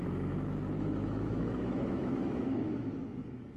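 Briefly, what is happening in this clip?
JCB backhoe loader's diesel engine running and revving up and easing off in several surges as the machine works.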